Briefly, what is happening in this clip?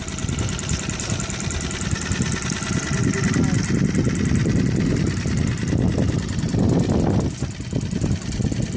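Small motorboat under way: its engine running steadily, with wind buffeting the microphone.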